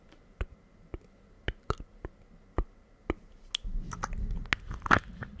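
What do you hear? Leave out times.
Close-up ASMR mouth sounds into a microphone: irregular wet clicks and smacks, with hands moving close around the microphone. The clicks are dense throughout.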